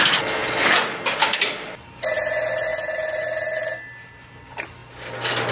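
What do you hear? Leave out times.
Electromechanical relays and crossbar switches of a No. 1 Crossbar office clicking and clattering in rapid irregular bursts as the repaired marker sets up a test call.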